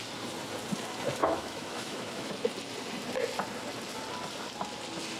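Food frying in a pan on the stove, a steady sizzling hiss, with a few light knocks about a second and a half and three seconds in.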